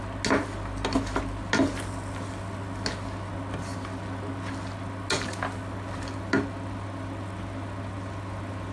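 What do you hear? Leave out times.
Kitchen clatter from pans and utensils on a cooktop: scattered sharp clicks and knocks over a steady low hum.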